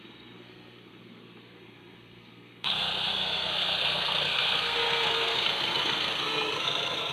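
Massey Ferguson tractor's diesel engine running under load as it pulls a sand-laden trolley. It starts as a steady, moderate hum, then about two and a half seconds in turns abruptly much louder and closer as the tractor passes right by.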